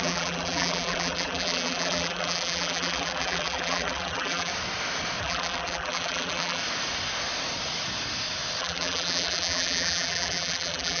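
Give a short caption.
Eurocopter EC135 rescue helicopter on the ground with its turbines running and main rotor turning: a steady high turbine whine and hiss.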